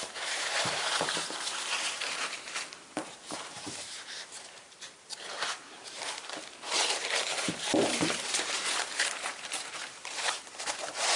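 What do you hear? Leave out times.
White tissue paper crinkling and rustling as it is unfolded from around a package, in uneven crackles.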